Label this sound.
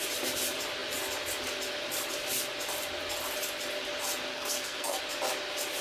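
knife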